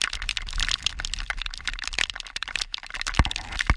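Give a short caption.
Heavy wind-driven rain pelting an action camera, a dense continuous crackle of drops striking it, with gusting wind rumbling on the microphone underneath.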